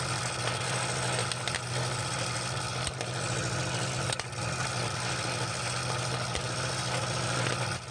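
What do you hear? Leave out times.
Scroll saw running steadily, its fine reciprocating blade cutting through thin wood, with a constant low motor hum that dips briefly a few times.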